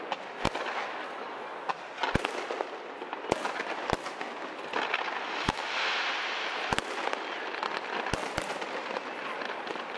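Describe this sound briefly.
Fireworks display: sharp bangs of bursting aerial shells over a steady, dense crackle of crackling stars. The bangs come often in the first part and thin out later, while the crackle runs on.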